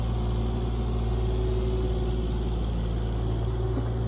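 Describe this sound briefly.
Excavator engine running steadily while digging with an 18-inch bucket, its low drone shifting in level as the machine works.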